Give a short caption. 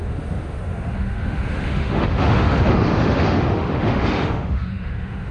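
Wind buffeting the action camera's microphone during a paraglider flight.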